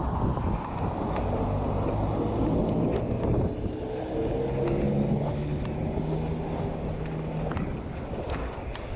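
Wind rumbling on the microphone over road traffic. A passing vehicle's engine tone rises about three seconds in and holds steady until about eight seconds.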